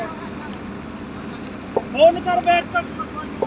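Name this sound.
voices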